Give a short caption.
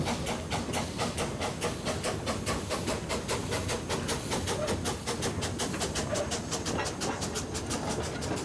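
Small narrow-gauge steam tank locomotive working under load: quick, even exhaust beats over a steady hiss of steam from open cylinder drain cocks.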